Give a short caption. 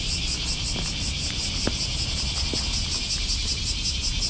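Dense chorus of cicadas, a steady high-pitched buzz with a rapid even pulse, over a low rumble.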